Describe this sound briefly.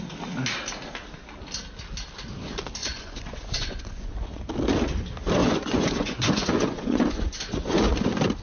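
Highland cattle eating bread at a metal gate: irregular crunching, rustling and knocks, with wind rumbling on the microphone throughout.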